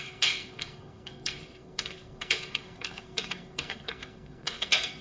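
Small metal whisk scraping and knocking inside a plastic NutriBullet blender cup, working thick blended dressing out: an irregular run of short scrapes and taps, several a second.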